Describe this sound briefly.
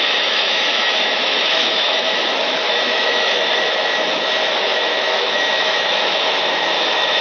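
Airbus A320-211 airliner's CFM56 turbofan engines running at taxi power as the jet rolls past: a steady jet whine over a rushing hiss.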